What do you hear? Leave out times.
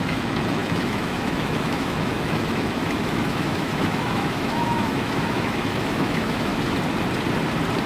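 Hailstorm.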